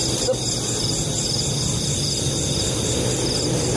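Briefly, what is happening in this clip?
Night chorus of crickets and other insects chirping in a steady, pulsing high trill, over a low steady hum.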